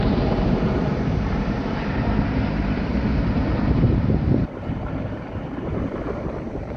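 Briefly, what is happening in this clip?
Helicopter flying low nearby.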